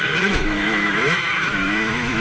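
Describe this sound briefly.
Motocross bike engine, recorded from the rider's helmet camera, revving up and down in pitch again and again as the throttle opens and closes around the track.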